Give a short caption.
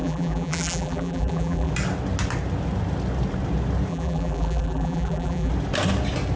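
A metal ladle scraping and knocking against a wok as a stew is stirred: half a dozen short strokes.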